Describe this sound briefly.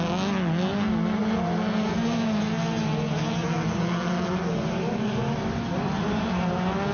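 Race car engines, several at once, revving hard on a gravel track. Their pitches rise and fall as the cars shift and take corners.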